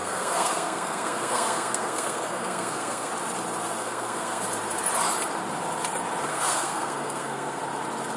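Hyundai Veloster Turbo's 1.6-litre turbocharged four-cylinder with a Magnaflow 12886 muffler cruising quietly at a little over 2,000 rpm. It is heard through the open driver's window as a low, steady engine hum under tyre and wind noise.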